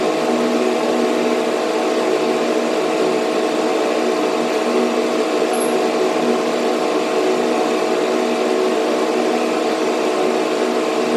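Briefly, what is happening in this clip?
Steady machine hum with several constant tones held throughout, like a fan or air-conditioning unit running.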